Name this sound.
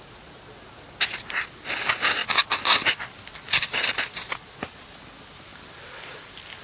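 rustling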